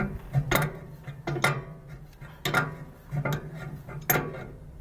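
A metal wrench working the brass air-hose fittings on a trailer's relay valve as they are tightened: about six sharp metallic clicks, roughly one a second, over a steady low hum.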